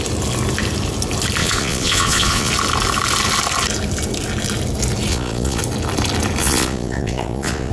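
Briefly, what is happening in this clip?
Water pouring or running in a kitchen in a few stretches.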